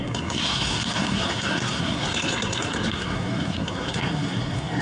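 Hot oil sizzling and crackling in a kadai around a wire-mesh strainer of freshly fried shredded potato as it is lifted out of the oil.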